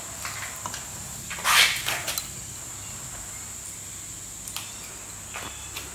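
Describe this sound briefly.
Light metallic clicks and clinks of a steel puller plate, threaded screw and nuts being handled and fitted onto a motorcycle cylinder's head bolts.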